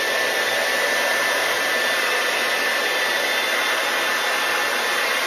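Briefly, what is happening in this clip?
Rotating 3-in-1 hot-air brush running steadily, blowing air while drying hair, with a faint high motor whine over the rush of air.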